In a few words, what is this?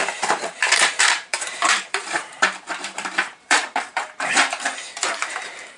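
fork and foil tray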